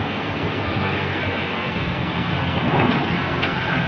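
Lonking CDM6016 mini excavator's diesel engine running steadily, with a sharp knock near the end.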